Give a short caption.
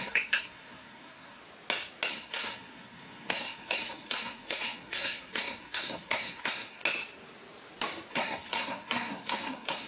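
Hammer striking a chisel inside the steel casing of a burnt-out electric water-pump motor.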